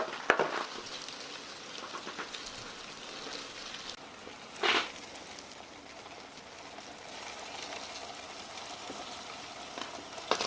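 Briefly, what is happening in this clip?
Dozens of dubia roaches sliding and tumbling out of a clear plastic container onto a cardboard egg flat. It is a dry, scratchy rustle and pattering of legs and bodies on cardboard and plastic. It comes in spells of denser clatter.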